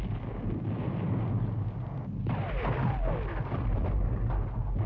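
Artillery bombardment: a continuous rumble of guns firing and shells bursting, with several shells whistling down in pitch about halfway through.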